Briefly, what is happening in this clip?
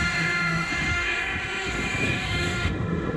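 Air horn of the approaching Nebraska Zephyr streamlined train sounding in long blasts.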